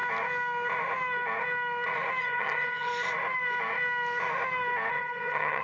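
A young person's voice holding one loud, high, unbroken 'eeeh' at a steady pitch, with a regular pulsing, offered as the most annoying sound in the world.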